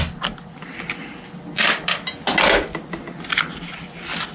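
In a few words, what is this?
drill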